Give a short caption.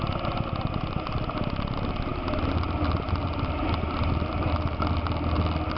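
ATV engine running steadily under way, heard from on board, its pitch rising and falling a little with the throttle.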